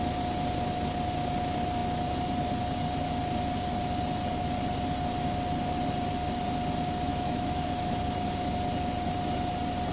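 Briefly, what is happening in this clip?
MAN 18.220LF bus's six-cylinder diesel engine idling steadily while the bus stands still, heard from inside the passenger saloon, with a steady high whine running over the low rumble.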